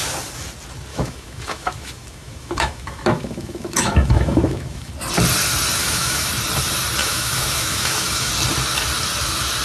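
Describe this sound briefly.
Foamy sponge squelching in short, wet squishes as it is squeezed in soapy water.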